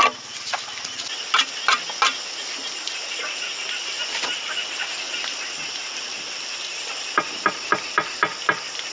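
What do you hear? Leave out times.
Building work.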